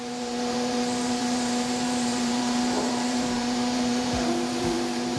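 CNC mill spindle turning a small cutter through steel under flood coolant, cutting submarine gate ports in an injection mold plate: a steady whine over the hiss of the coolant spray. A few short low thuds come near the end.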